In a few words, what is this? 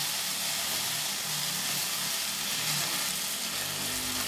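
frying food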